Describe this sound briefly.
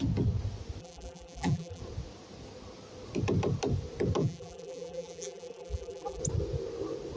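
Eurasian nuthatch at a wooden feeder: a few short, very high chirps and sharp taps.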